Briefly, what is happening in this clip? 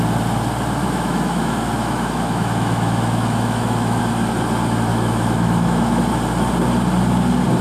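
CrossCountry Class 221 Super Voyager diesel-electric unit's underfloor diesel engines running under power as it pulls away.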